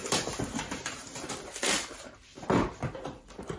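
A cardboard trading-card box being handled and opened on a table: scratchy rubbing with a few sharp knocks, the loudest a little under three seconds in.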